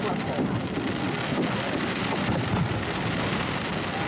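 Aerial fireworks display: a dense, unbroken run of crackling and popping shell bursts with many sharp cracks and low booms.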